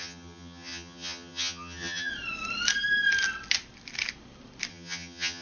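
Aolong v2 3x3 speedcube turned fast through a PLL algorithm: a quick run of sharp plastic clicks as the layers snap around. About one and a half seconds in, a high wavering squeak rises and falls for nearly two seconds over the clicking.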